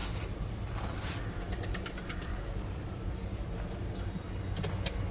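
A hand scraping and sweeping through dry, gravelly sand, feeling for buried quail eggs: gritty rustles with a quick run of small pebble clicks about one and a half seconds in and a few more near the end. A steady low hum runs underneath.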